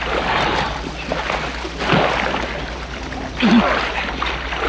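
Shallow lake water splashing and sloshing as a man wades out through mud, in three surges about a second and a half apart.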